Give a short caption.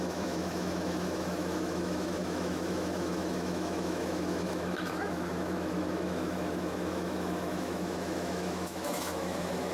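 Steady hum of a running motor, with a few faint clicks.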